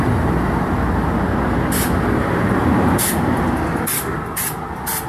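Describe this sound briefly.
Amtrak Superliner double-deck passenger cars rolling past close by: a steady heavy rumble of wheels on rail.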